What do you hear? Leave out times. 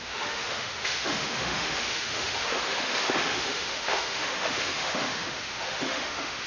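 A swimmer splashing through the water with her strokes and kicks in an indoor pool.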